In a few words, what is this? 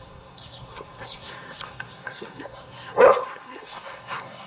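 dog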